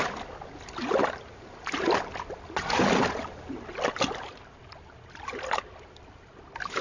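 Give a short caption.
Small lake waves lapping against rocks.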